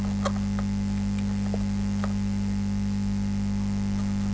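Steady low electrical hum, with a few faint clicks scattered through it.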